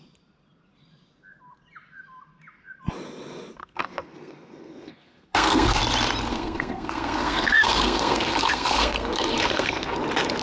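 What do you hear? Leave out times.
Outdoor bush ambience with birds calling over a steady background.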